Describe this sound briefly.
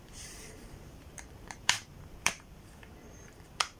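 A handful of sharp, irregular clicks and taps, about seven in all, as a wooden-handled ferro rod is handled and pushed into a snug tooled leather holder.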